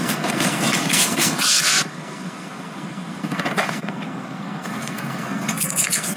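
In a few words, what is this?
cleaning cart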